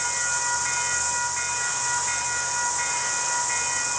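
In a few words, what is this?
train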